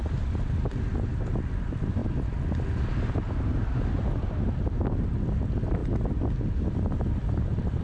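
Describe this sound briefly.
Wind rushing and buffeting over the microphone of a camera riding along with a road bike at speed.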